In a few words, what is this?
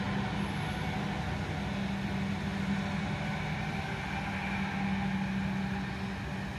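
freight train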